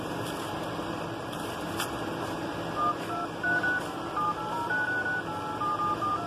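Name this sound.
phone keypad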